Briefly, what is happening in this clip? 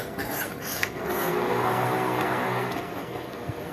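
Close-up eating sounds of a person eating rice and pork curry by hand: chewing and biting with sharp mouth and finger clicks.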